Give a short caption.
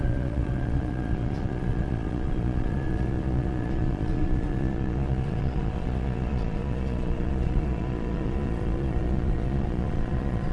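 Cabin sound of a Scania Citywide LFA articulated CNG bus in service: a steady low engine and road rumble with whining tones that slowly rise and fall in pitch.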